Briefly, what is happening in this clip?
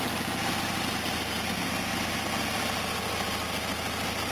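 GM LS3 6.2-litre V8 running steadily at a fast idle of about 1,600 rpm through a freshly built twin-muffler exhaust, warming up just after its first start.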